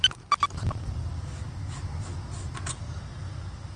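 Metal parts and tools clinking together: several sharp ringing clinks in the first second, then a few fainter ticks, over a steady low hum.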